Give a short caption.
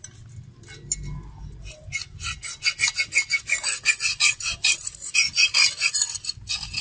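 Rapid, irregular scratching strokes of metal on the steel cleaver blade as a line is scribed with caliper jaws.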